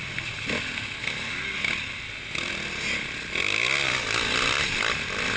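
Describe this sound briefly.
KTM 450 EXC single-cylinder four-stroke enduro engine being ridden hard, the revs rising and falling through gear changes and throttle.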